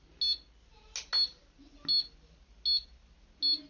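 Handheld mini HIFU face-tightening device beeping as it fires its ultrasound shots into the cheek: short high beeps about every 0.8 seconds, five in all. A single sharp click comes about a second in.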